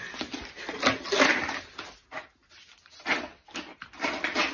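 Pomeranian puppy rummaging in a cardboard tray of thin wooden sticks and balls: rustling and scraping of sticks and cardboard in several short bursts.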